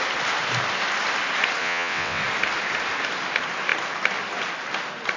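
Audience applauding: a steady patter of many hands with a few louder single claps standing out, beginning to die away near the end.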